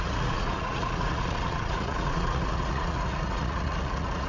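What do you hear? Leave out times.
Deutz DX 90 tractor's air-cooled six-cylinder diesel engine running steadily as the tractor drives slowly, its level rising and falling a little.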